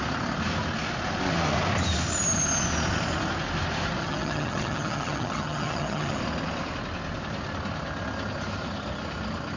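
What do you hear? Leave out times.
Eicher tipper truck's diesel engine running as the truck moves off, slowly getting quieter. Two sharp air-brake hisses, each with a falling high squeal.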